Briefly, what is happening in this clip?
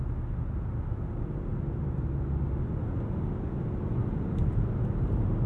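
In-cabin sound of a 2024 Nissan Altima's 2.5-litre four-cylinder with CVT on the move: a steady engine and road rumble.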